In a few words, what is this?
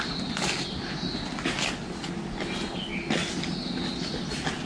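footsteps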